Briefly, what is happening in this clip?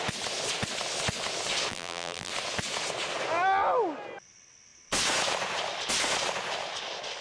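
Rifle gunfire, shot after shot in quick succession.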